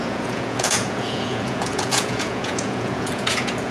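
Cooked blue crab shells cracking and clicking as they are picked apart by hand, with one sharp, louder crack about a second in and a few lighter clicks after.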